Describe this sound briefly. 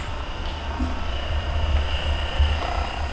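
Handheld percussion massage gun running with a low, pulsing hum as its head is pressed against a dog's head and neck.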